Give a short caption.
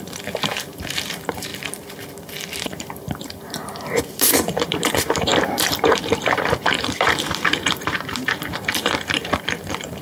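Close-miked eating sounds: chewing and crunching mouthfuls, with many sharp clicks and scrapes of spoon and chopsticks against dishes.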